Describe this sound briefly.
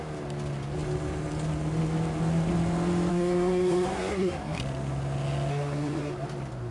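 Peugeot 106 Rallye's engine heard from inside the cabin, driven hard on a circuit: the revs climb and fall back several times as it changes gear and brakes for corners.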